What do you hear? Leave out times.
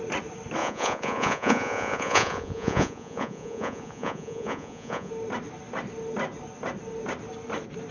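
A home all-in-one printer printing: a rapid, even train of mechanical clicks over a pulsing steady hum.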